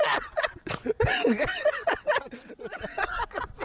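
Two men laughing hard in loud, uneven bursts of voice.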